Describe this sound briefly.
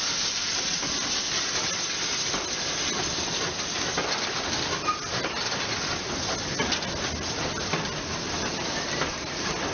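Steam locomotive J549, a Victorian Railways J class 2-8-0, hissing steam as it hauls a train of goods wagons slowly past.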